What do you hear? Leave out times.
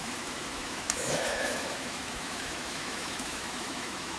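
Stream flowing steadily.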